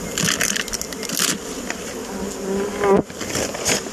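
Honeybees humming over the open top of a hive, with the rustle of the cloth cover being pulled off in the first second or so. About three seconds in, a loud buzz close by rises in pitch and is cut off by a sharp knock.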